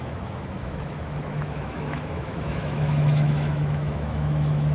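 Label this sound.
river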